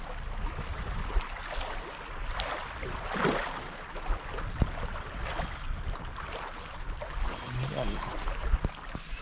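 Wind and small waves washing onto a gravel shore while a spinning reel is wound against a hooked fish, with scattered light clicks. Short, high-pitched hissing bursts come several times in the second half.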